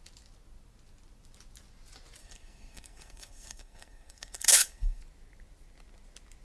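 Hands handling trading cards and their packaging: faint small clicks and rustles, with one short, sharp rasp about four and a half seconds in followed by a softer one with a low thump.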